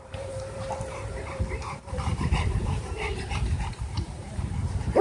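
Dogs playing: a dog gives a thin, steady whine for about two seconds, then a single sharp bark near the end.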